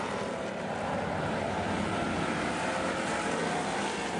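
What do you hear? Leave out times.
Several demo race cars running at speed around a short oval track, a loud steady mix of engines whose notes rise and fall as the cars pass.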